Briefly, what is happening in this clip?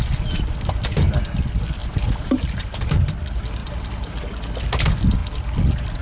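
Water sloshing and splashing against the hull of a small boat, with a steady low rumble and scattered knocks and clicks from gear on the deck.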